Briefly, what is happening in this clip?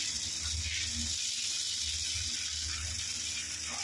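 Dal chilla batter sizzling on a hot flat pan (tawa) as it is spread with a steel spoon: a steady, fairly faint hiss, with a few brief clicks.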